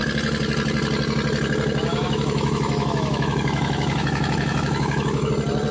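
Boat engine running steadily, heard on deck, with an even, fast throb.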